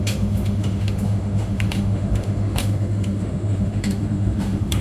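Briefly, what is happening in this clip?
Cutlery and dishes clinking now and then, about half a dozen sharp taps, over a steady low hum.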